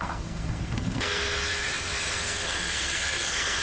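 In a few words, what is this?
circular saw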